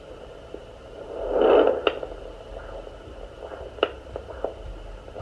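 Staticky hiss from a fetal heartbeat monitor's speaker as it searches over the belly, with a louder whoosh of noise about one and a half seconds in and two sharp clicks; no steady heartbeat rhythm comes through.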